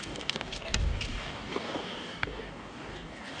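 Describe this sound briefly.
Small waves lapping on a pebble shore in slow swells, with wind rumbling on the microphone and a few sharp clicks.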